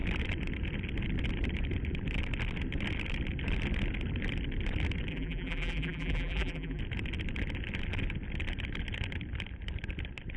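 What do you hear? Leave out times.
Mountain bike riding over a rough, stony dirt track: wind noise on the camera's microphone, tyres crunching on gravel and the bike rattling over stones.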